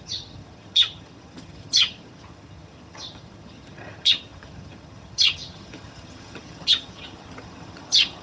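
Eurasian tree sparrow giving short, sharp "chun" chirps, about one a second and some louder than others.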